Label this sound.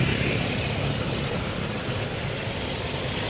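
road traffic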